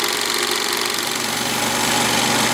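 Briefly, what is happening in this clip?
Film projector running.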